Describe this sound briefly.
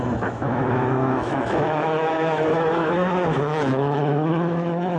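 A rally car's engine running hard as the car comes up and passes close by. As it drives away the revs rise and fall repeatedly through gear changes and corners, with a couple of sharp cracks.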